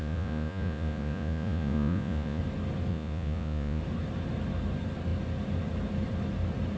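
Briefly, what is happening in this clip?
Steady low rumble of running machinery in a workshop, even in level.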